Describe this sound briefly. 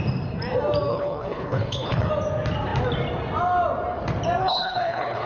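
A basketball bouncing on a hardwood gym floor in live play, with sharp knocks at irregular intervals, over players' and spectators' voices calling out, echoing in a large gymnasium.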